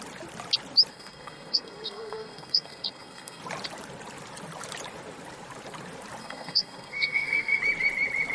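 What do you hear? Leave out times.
Countryside ambience of short, sharp, high bird chips heard singly and in small runs, with a few high buzzy trills of insects.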